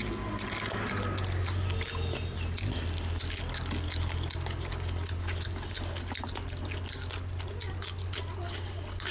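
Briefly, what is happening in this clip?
Close-miked sounds of a person eating chicken curry and rice by hand: wet chewing, lip smacks and many sharp mouth clicks, with biting into chicken on the bone and the squish of curry-soaked rice worked between the fingers.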